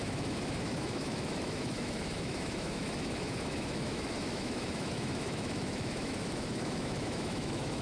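Navy H-60 Seahawk helicopter running on the ground close by: a steady, loud rush of turbine and rotor noise.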